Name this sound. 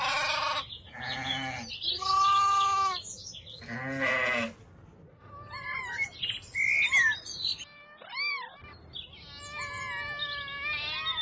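sheep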